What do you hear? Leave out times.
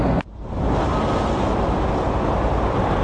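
Automatic gantry bus wash running: rotating brushes scrubbing a bus amid water spray and machinery, a steady rushing noise with a low rumble.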